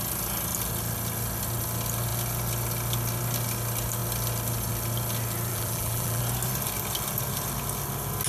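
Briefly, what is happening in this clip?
Aicok single-serve pod coffee maker running a brew cycle: a steady low pump hum with a thin trickle of water into a ceramic mug.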